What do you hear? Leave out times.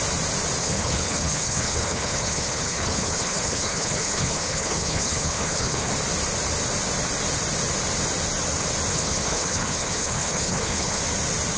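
Waterfall rushing down rock, a loud, steady roar of falling water.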